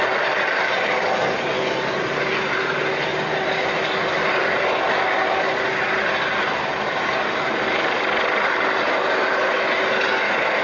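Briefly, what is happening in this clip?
Coast Guard HH-65 Dolphin helicopter hovering low over the water: a steady rotor and turbine noise with a held tone, swelling and easing slowly.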